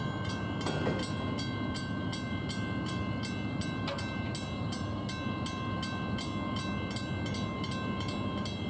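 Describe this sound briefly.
Level crossing warning bell ringing in rapid, evenly spaced strokes.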